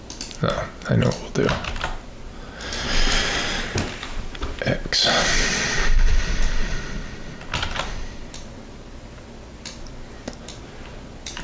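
Computer keyboard and mouse clicks, scattered and irregular, with a couple of louder noisy rustles in the middle.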